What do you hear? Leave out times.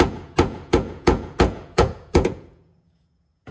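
Workshop sounds: a quick, uneven series of about eighteen sharp knocks.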